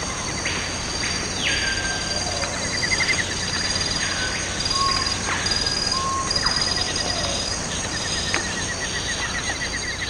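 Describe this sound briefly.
Tropical forest ambience with birds calling: rapid trills, short whistled notes and downward-sliding calls over a steady high-pitched drone.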